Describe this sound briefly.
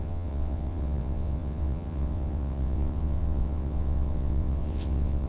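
Steady low rumble of idling vehicle engines in stopped city traffic.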